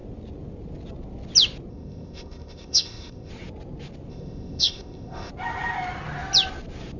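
Young prenjak lumut giving short, high calls that sweep downward, five in a row about one and a half to two seconds apart: a juvenile calling for its parent. A rooster crows once about five and a half seconds in.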